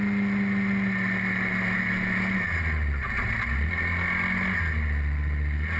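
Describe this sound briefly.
SYM Quadlander 300 ATV's single-cylinder engine running while riding.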